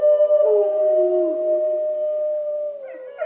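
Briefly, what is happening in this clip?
Several canines howling together: long, drawn-out howls at different pitches overlapping and sliding up and down.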